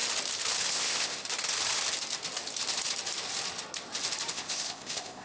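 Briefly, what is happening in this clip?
Rapid, dense clattering of small hard candy pieces against a worktable, like fast typing, with a few brief lulls.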